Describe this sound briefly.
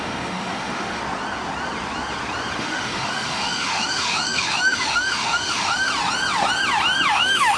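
Emergency-vehicle sirens on a fast yelp.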